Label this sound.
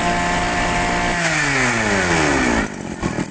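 engine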